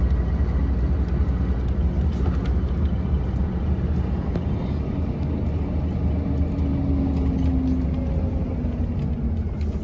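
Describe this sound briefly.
Mercedes-Benz O405NH city bus engine running under way, heard from inside the cabin: a deep rumble whose pitch rises and drops several times as the bus speeds up and shifts gear.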